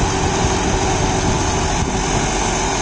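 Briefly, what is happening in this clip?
John Deere 5075E tractor's 2.9-litre common-rail diesel engine running steadily under load, driving a PTO rotary tiller that is mulching banana stalks into the soil.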